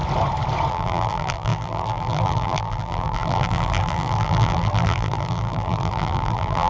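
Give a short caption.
Wind rushing over a bicycle-mounted camera and tyre noise from a road bike rolling along asphalt at speed.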